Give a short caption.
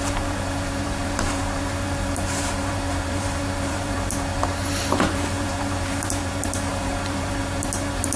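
Scattered clicks of a computer mouse and keyboard keys, one or a few at a time with pauses between, over a steady low electrical hum.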